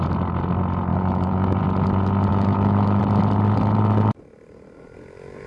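125cc mini trail bike engine running at a steady pitch while cruising, with rushing air noise. It cuts off abruptly about four seconds in, leaving faint wind.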